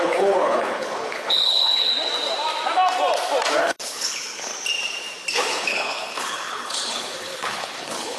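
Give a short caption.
Basketball game sounds in an echoing gym: a ball bouncing on the hardwood court, short high sneaker squeaks, and players calling out.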